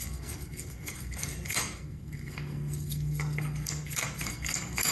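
Light, scattered clicks and taps of hand tools and a spark plug being handled, with a sharper click a little under two seconds in and another near the end. A faint low hum runs for about two seconds in the middle.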